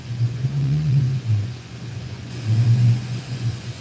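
A low rumble that swells twice, about half a second in and again about three seconds in, over a quiet room.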